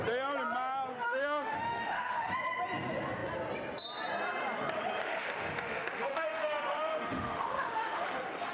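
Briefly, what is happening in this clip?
Basketball bouncing on a hardwood gym floor amid overlapping voices and shouts from players and spectators, echoing in a large gym.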